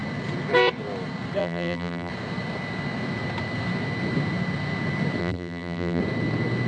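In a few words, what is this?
voices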